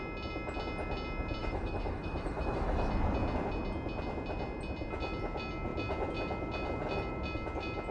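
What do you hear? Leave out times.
Railroad crossing warning bell ringing rapidly and without pause over the rumble and clickety-clack of passing trains.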